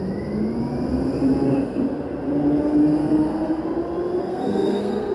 Soundscapes > Urban
voice 7 17-11-2025 tram
TramInTampere, Rattikka